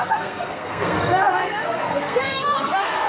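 Several people chattering and laughing together over each other, with a faint crowd babble behind.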